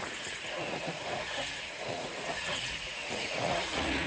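A train passing: a rushing, rumbling noise that builds to its loudest near the end.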